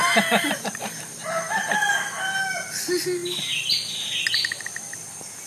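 Birds calling: several gliding, wavering calls in quick succession, then shorter, higher chirps.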